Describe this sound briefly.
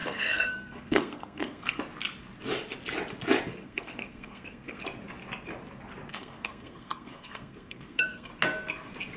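Wooden chopsticks and a ceramic spoon clicking and scraping against a ceramic ramen bowl.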